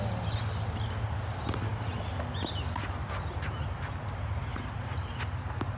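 Tennis rally: tennis balls struck by rackets and bouncing on the court, a string of sharp pops a second or so apart, the loudest pair close together about three seconds in. Birds chirp in the background over a steady low rumble.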